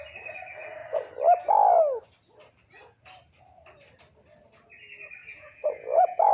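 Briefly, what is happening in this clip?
Spotted dove cooing.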